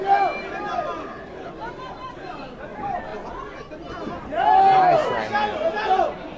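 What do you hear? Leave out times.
Men's voices talking and calling out over crowd chatter.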